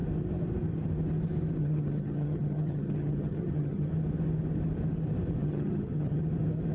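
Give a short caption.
Cabin noise of an Airbus A319 taxiing with its jet engines at idle: a steady drone with an even low hum.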